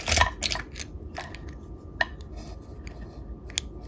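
Small hard vintage buttons and jewelry pieces being handled. A quick flurry of clicks and rustling in the first second is followed by a few scattered light clicks as pieces knock together and against the table.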